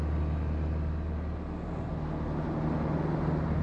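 Single-engine light aircraft's engine and propeller at takeoff power during the takeoff roll on a grass strip: a steady low drone.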